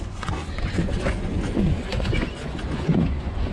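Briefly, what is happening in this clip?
Small engine of a ride-on miniature railway locomotive running steadily as the train carries its passengers along.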